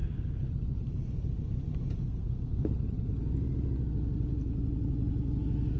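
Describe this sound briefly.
1984 Honda Gold Wing Aspencade's flat-four engine running at a steady speed: a loud low rumble.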